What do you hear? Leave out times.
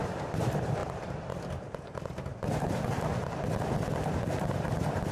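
Pyroshow Display Paradise 241-shot compound firework cake firing in a dense, rapid stream of launch thumps and bursting shells.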